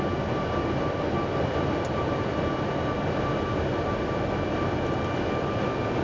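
Steady noise of a Boeing 747-400 flight deck in the climb after takeoff, air and engine noise with a thin steady whine above it. A few faint clicks of overhead-panel switches, one about two seconds in and a few near the end.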